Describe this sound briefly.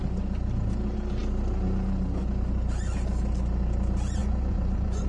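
4BT Cummins four-cylinder turbo-diesel running steadily as the truck crawls along a rough dirt track, heard from inside the cab.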